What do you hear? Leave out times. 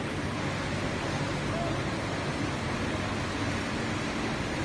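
Automatic stainless-steel tube mill line running: a steady, loud machine din from the motors and roll-forming stands, with a few held whining tones over it.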